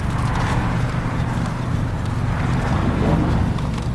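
Hand washing a foam-covered car: footsteps on wet concrete and the soft swish of scrubbing the suds on the wheel, over a steady low hum.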